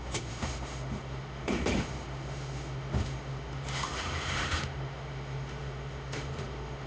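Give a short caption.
Sand-mould work on a steel table.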